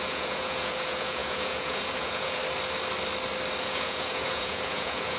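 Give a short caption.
SOOSAN STD11 hydraulic crawler drill rig running steadily while changing drill rods: a continuous machine noise with a steady whine over it.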